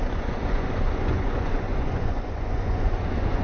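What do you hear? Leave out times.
Motorcycle running steadily at road speed, with a continuous low rumble and wind noise on the microphone.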